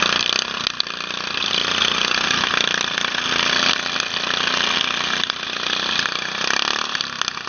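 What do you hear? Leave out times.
Racing riding lawn mower's small engine running hard, heard close up.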